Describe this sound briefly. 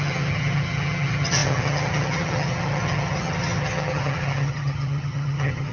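Heavy diesel construction machinery running under load, its engine note stepping up and down several times. A rough mechanical noise lies over it, with a few sharp knocks.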